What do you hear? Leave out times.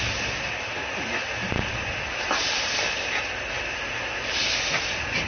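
Lawn sprinkler spraying water with a steady hiss that swells and fades as the spray moves.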